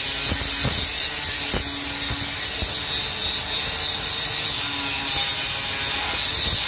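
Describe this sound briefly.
Angle grinder grinding steel bars of a gate, a loud, steady high-pitched hiss.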